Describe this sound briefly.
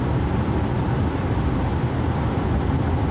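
Steady road and engine noise heard inside a car's cabin while driving at highway speed: a constant low rumble.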